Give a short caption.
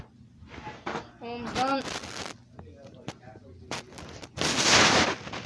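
Loud rustling and scraping handling noise on the phone's microphone, in two long stretches split by a sudden break, as the phone is knocked and moved. Before that, a few light clicks and a short wordless vocal sound.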